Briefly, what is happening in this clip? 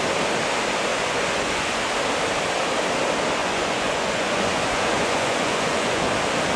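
The Sutlej River rushing over boulders in white-water rapids: a steady, loud, unbroken wash of water noise.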